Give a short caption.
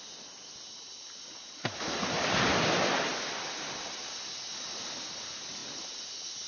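Ocean surf.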